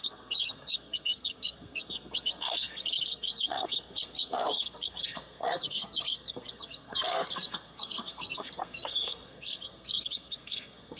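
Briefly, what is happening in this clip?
A brood of chicks peeping continuously and high-pitched, with their mother hen giving short clucks now and then.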